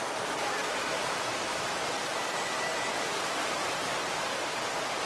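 Rain falling steadily on a street and pavement: an even, constant hiss.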